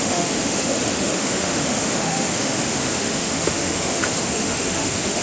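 Waterfall rushing with a steady hiss of falling water. Two faint clicks come about halfway through.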